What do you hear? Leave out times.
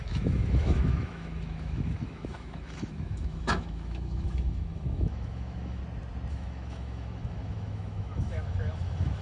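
Ford Bronco engines running at low crawling speed over rock, the engine note stepping up and down with the throttle and growing louder as one approaches.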